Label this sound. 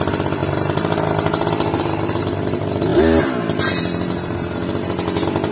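brushcutter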